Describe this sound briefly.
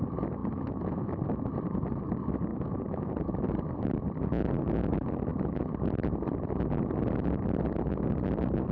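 Steady rush of wind over a bike-mounted action camera's microphone while a road bike rides at around 24 mph, muffled, with nothing above the low and middle range.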